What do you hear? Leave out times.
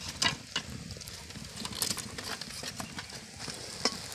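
Egg omelette sizzling in hot oil in a wok, with a steel spatula clicking and scraping against the pan several times.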